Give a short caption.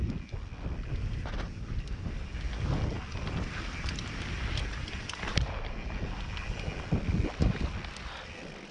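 Mountain bike rolling down a dirt trail: wind rumble on the microphone and tyre noise on dirt, broken by frequent short knocks and rattles as the bike goes over roots and rocks.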